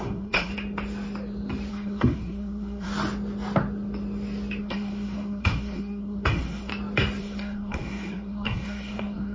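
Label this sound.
rolling pin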